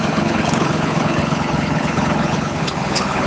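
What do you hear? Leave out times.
Large metal lathe running with a steady low hum, its four-jaw chuck spinning a mounted truck shaft.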